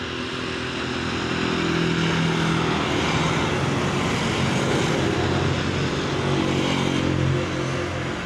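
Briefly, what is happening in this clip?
Road traffic.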